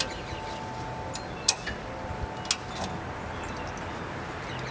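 Sharp metallic clicks from a motorcycle ratchet tie-down strap being worked loose, a few in the first half with the two loudest about a second apart and fainter ticks between.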